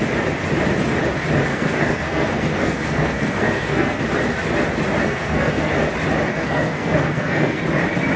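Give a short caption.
Hay-handling machinery running together: a round-bale unroller shredding a round bale onto a conveyor that feeds a John Deere small square baler. It runs steadily and loudly.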